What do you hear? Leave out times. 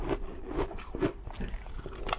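Close-up crunching and chewing of mouthfuls of blender-shaved ice: a dense, continuous crackle with the spoon scraping through the ice in a plastic cup.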